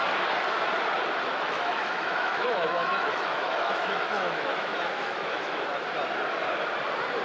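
Football stadium crowd: a steady mass of many voices talking and calling at once, heard from among the spectators in the stand.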